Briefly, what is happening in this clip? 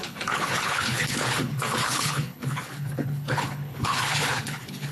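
Hard plastic toy pieces being handled: a pink plastic toy doctor-set case is opened, and its plastic instruments clatter and click against each other as they are tipped out and picked up. The sound is a busy string of small clicks and rattles, with a few louder jumbled stretches.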